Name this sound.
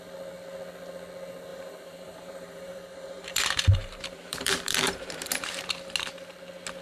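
shredder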